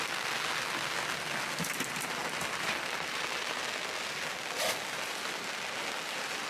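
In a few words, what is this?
rain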